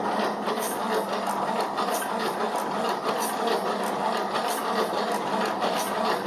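Old 4Ч8 four-cylinder diesel being cranked over with a steady mechanical hum and an uneven beat, not catching. The crew blame worn piston rings for the failed start.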